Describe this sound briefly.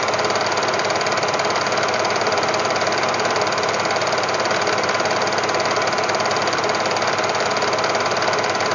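Super 8 film projector running: a steady mechanical whirr with a faint clatter, unchanging throughout.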